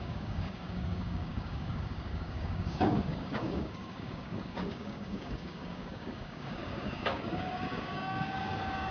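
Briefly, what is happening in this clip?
A truck engine running steadily.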